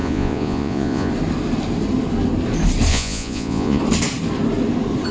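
Lift car noise: a steady low rumble, with two short hissing swishes about two and a half and four seconds in. A steady high beep starts near the end.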